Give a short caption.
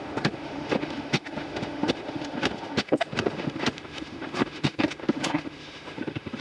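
Hand pop-rivet gun being squeezed repeatedly to set rivets through an aluminum mounting plate.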